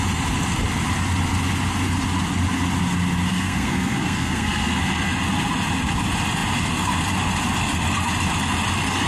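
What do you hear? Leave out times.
Combine harvesters running steadily as they harvest rice, an engine hum under the noise of the threshing machinery.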